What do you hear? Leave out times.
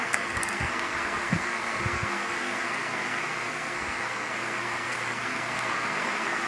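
Low, steady electrical hum and hiss of room tone.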